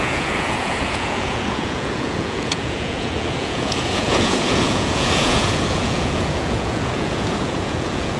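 Sea surf breaking and washing over the rocks of a breakwater, with wind buffeting the microphone. A wave surges louder about halfway through. There are two faint clicks in the first half.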